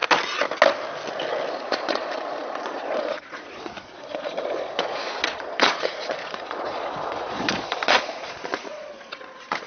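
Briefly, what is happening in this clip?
Skateboard wheels rolling over concrete, broken again and again by sharp clacks of the board popping, flipping and landing.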